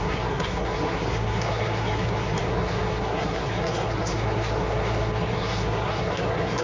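A fishing boat's engine running steadily, a constant even drone with a few faint clicks over it.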